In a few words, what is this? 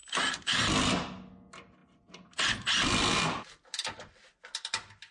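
impact wrench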